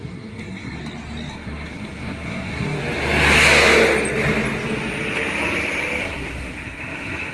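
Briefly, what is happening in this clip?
A motor vehicle passes by.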